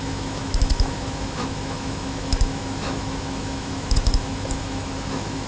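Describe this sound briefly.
Clicking on a Dell laptop, in short runs of two to four quick clicks a few times over, with a steady low electrical hum underneath.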